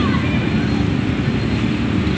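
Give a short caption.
Steady low outdoor rumble on a phone microphone, with faint distant voices and short high chirps.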